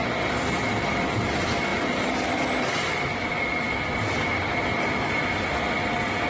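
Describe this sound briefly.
Steady running noise from a granule weighing-and-bagging machine line and its belt conveyor, with a constant high whine and a few light knocks.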